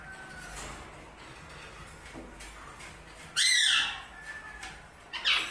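Indian ringneck parrot giving one loud, harsh screech a little past halfway, then a shorter call near the end, with faint soft calls before.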